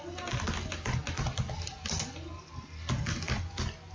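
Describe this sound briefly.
Typing on a computer keyboard.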